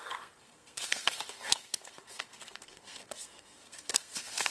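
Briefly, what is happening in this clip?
Paper and packaging being handled: irregular rustling and crinkling with sharp clicks as a folded instruction sheet is taken from a small cardboard box and opened out.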